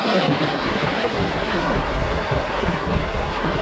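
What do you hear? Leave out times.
River water rushing through shallow rapids around a kayak, with paddle strokes splashing at irregular intervals. Wind buffets the microphone.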